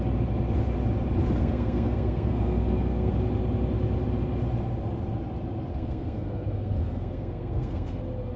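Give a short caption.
Interior sound of a Scania N94UB OmniCity bus on the move: its diesel engine and drivetrain run continuously, rising and falling in pitch with speed, over road and body noise.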